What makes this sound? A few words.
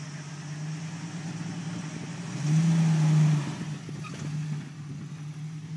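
jeep engine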